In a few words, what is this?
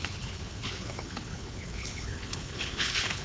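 ambience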